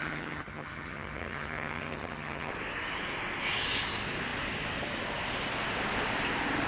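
City street ambience: steady road traffic noise from cars passing on a wide avenue.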